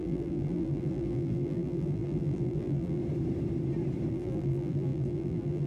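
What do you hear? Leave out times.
Steady drone of a jet airliner in flight, heard from inside the passenger cabin: an even, unchanging low rumble of engines and airflow.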